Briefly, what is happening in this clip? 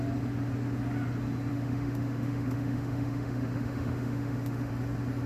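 Steady low electric motor hum that holds an even pitch throughout.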